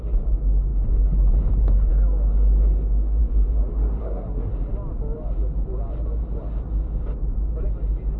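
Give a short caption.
Car's engine and road noise heard from inside the cabin while driving: a steady low rumble with a droning engine note that shifts in pitch a few times as the car changes speed.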